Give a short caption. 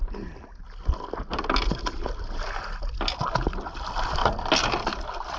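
Water splashing and sloshing as a galvanized steel Spade anchor is hauled by hand up out of the water alongside a boat's hull.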